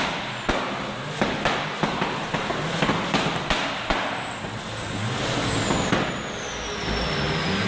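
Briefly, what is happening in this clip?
Mitsubishi Lancer Evolution VII's turbocharged four-cylinder under load on the dyno, with a rapid crackle of exhaust pops and bangs.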